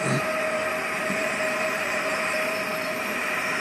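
First-generation Pesa Elf electric multiple unit at the platform, its electrical equipment giving a steady whirring hum with a held whine that fades out near the end.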